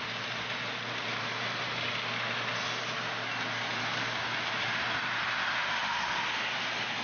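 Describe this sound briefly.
John Deere 1470E forestry harvester's diesel engine running steadily under working load, with the machine's working noise swelling a couple of times as the crane and harvester head move.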